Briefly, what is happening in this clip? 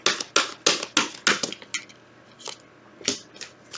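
A deck of tarot cards being shuffled by hand.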